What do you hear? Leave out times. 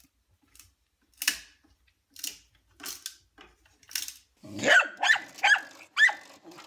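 Mixed sounds.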